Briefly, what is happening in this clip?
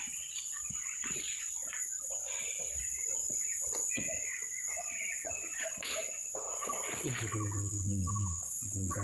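Steady high insect drone from the riverside forest, with bird calls chirping now and then. Low voices murmur and a few sharp knocks come through.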